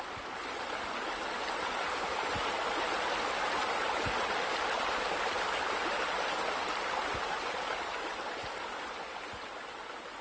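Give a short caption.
Running, splashing water of a fountain pool, with water spilling over walls.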